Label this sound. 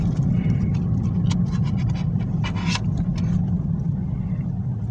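car, DVD case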